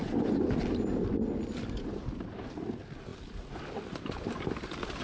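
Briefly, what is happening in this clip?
Husqvarna enduro dirt bike riding down a rough, rutted dirt trail, with many irregular knocks, rattles and scrapes from the bike over bumps and through brush.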